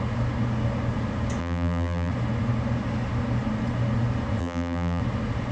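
Steady electric hum of a running household appliance or fan motor, unchanging throughout.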